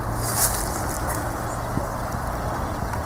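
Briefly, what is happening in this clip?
Outdoor ambience: steady low background noise.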